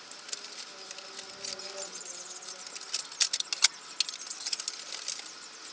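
Light metallic clicks and scrapes of a steel locking band being clipped around a stainless twin-wall flue pipe, with a few sharper clicks about three and a half seconds in.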